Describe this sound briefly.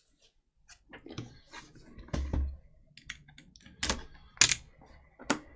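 Plastic shrink wrap being torn and peeled off a sealed cardboard trading-card box.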